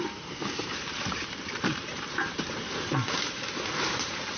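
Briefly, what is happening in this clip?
Footsteps rustling and crunching through dry leaf litter and undergrowth, with a few sharp cracks of twigs or sticks scattered through.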